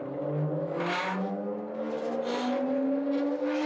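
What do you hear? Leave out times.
SAFO DZXA belt-and-disc sander being started: a switch click on its control panel.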